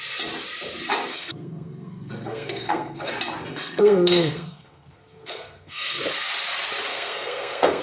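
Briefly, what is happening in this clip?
Cooking sounds at a gas stove.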